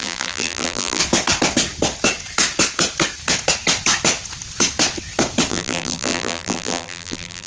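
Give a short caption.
Tramontina machete chopping into a fallen log.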